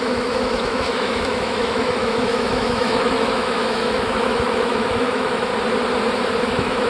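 A dense mass of honeybees buzzing steadily at a hive entrance, a low even hum that does not change. The swarm is moving into the hive with bees fanning at the entrance, which the beekeeper takes as a sign the queen is inside.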